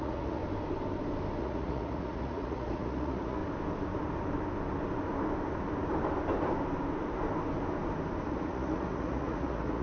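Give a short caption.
MTR M-train electric multiple unit running at speed through a tunnel, heard from on board: a steady, loud rumble of wheels on rail with a few humming tones held over it.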